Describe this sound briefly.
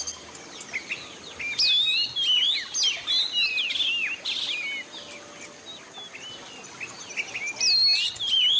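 Oriental magpie-robin singing.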